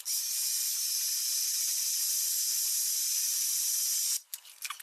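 A steady hiss, like a pressurised spray, that starts abruptly and cuts off after about four seconds.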